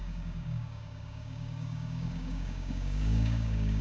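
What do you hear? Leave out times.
A 1985 Toyota rock crawler's engine revs up and drops back again and again as the truck climbs over rock ledges, with a few sharp clicks in between.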